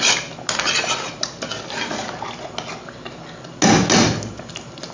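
Metal ladle stirring thick mutton gravy in an open pressure cooker pot, scraping and clinking against the pot's sides, with two loud knocks close together about four seconds in.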